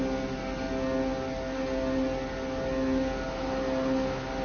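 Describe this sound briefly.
Plastic injection moulding machine running with a steady machine hum and a pitched whine.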